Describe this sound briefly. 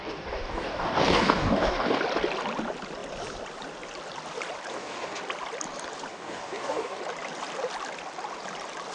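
Creek water running steadily over riffles.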